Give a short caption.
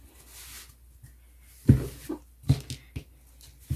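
Canned air hissing in short bursts through its thin extension straw to push alcohol ink across a resin surface.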